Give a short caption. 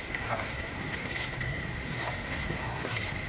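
Steady low hiss from the gas hob where the pans are heating.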